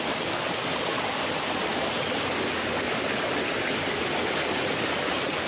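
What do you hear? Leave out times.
Mountain stream running over rocks: a steady rushing of water.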